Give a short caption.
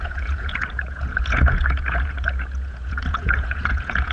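Water splashing and slapping against the hull of a sit-on-top kayak as it is paddled with a double-bladed paddle. Short, irregular splashes sit over a steady low rumble.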